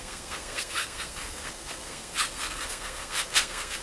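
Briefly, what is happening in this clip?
A watercolor paintbrush working, with an irregular string of faint, short rubbing strokes.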